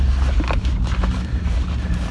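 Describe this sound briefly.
Black leather gloves squeezed and rubbed between the hands: a faint crinkling, scraping rustle with a few sharp clicks scattered through it.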